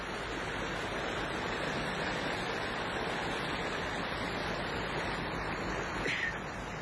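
Steady rushing of muddy floodwater running through landslide debris, with a short sharp knock about six seconds in.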